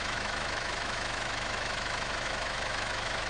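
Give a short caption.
International 885 XL tractor's diesel engine running steadily.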